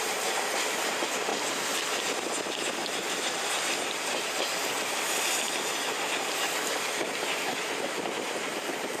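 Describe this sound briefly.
Steady running noise of a train's wheels on the rails, heard from inside a passenger coach of a steam-hauled train.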